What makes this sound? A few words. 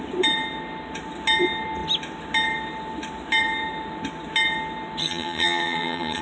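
locomotive bell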